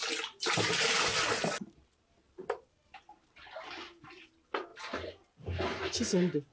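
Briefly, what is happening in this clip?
A woman's wordless, breathy hisses and grumbles come in several short bursts.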